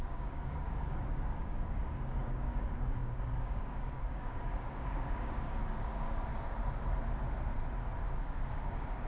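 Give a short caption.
Car driving on the road, a steady engine and tyre rumble.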